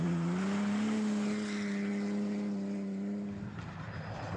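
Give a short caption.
Rally car engines revving hard, the pitch climbing and dropping again with each gear change as the cars accelerate and brake past, in several passes cut together.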